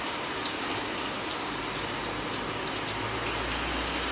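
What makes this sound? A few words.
deep frying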